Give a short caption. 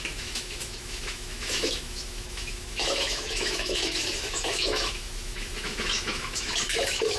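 Hands working wet paydirt through a stainless mesh strainer over a plastic gold pan: irregular gravelly scraping and water sloshing.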